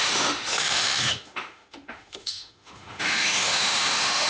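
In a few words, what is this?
cordless drill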